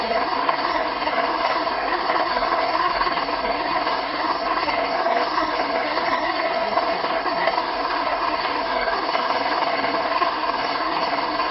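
Steady machine hum with several held tones over a constant hiss, unchanging throughout.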